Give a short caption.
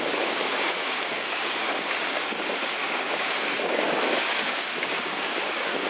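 Wind buffeting the microphone over the rush of water along the hulls of a Tricat 25 trimaran sailing fast through a rough sea. A steady noisy rush that swells slightly now and then.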